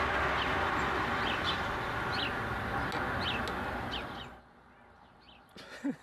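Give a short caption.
A motor vehicle passing.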